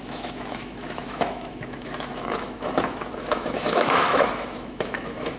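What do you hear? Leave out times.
Parts being packed into a cardboard box by hand: plastic bags rustling, cardboard flaps folding shut and scattered small knocks.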